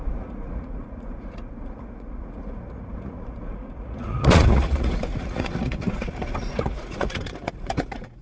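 Steady road noise inside a moving car, then about four and a half seconds in a loud crash as it collides with a car crossing its path, followed by a few seconds of clattering and crunching debris.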